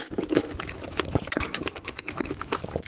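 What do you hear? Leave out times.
Close-miked eating sounds: a person chewing and smacking big spoonfuls of soft strawberry cake soaked in condensed milk and milk, with a continuous, irregular stream of mouth clicks and chews.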